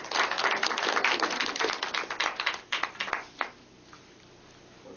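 A small audience applauding, the clapping thinning to a few last claps and stopping about three and a half seconds in.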